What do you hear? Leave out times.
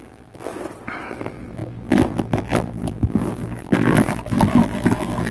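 Scissors cutting through fibre-reinforced packing tape on a small cardboard box: a run of irregular snips, clicks and scrapes.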